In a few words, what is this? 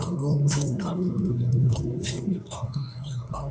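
pouring powder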